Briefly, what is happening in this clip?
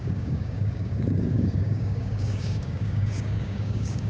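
Cars and pickup trucks driving slowly past, a steady low engine rumble.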